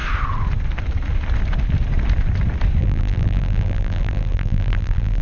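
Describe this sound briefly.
Wind rumbling over the camera microphone of a mountain bike rolling down a rocky dirt singletrack, with a steady run of small clicks and rattles from the tyres on loose gravel and from the bike.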